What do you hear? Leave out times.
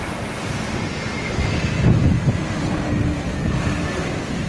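Strong gusting wind buffeting the microphone in uneven low rumbles, with a landing Airbus A320-family jet's engines faintly whining underneath.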